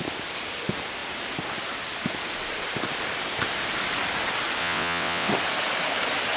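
Steady rush of a small mountain stream and waterfall, growing slowly louder as it is approached on foot, with soft footsteps on the trail and a couple of sharper clicks.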